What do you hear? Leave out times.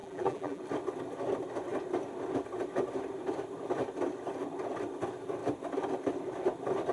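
LG TurboWash 6 Motion front-loading washing machine during its first rinse.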